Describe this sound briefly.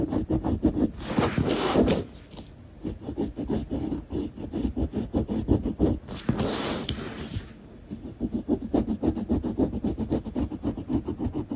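Pencil scratching across a stack of paper in quick short strokes, faint, with a handful of louder, longer rubbing passes.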